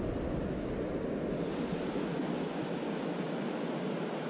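Steady rush of river water pouring over a weir, with wind rumbling on the microphone that eases in the second half.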